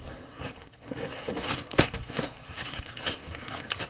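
Cardboard crinkling and tearing as an advent calendar door is pushed open: a run of short rustles and clicks, with one sharp crack about halfway through.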